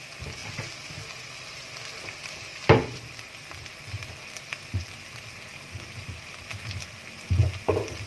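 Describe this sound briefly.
Sliced shallots and garlic sizzling steadily in hot oil in a wok, with a wooden spatula stirring.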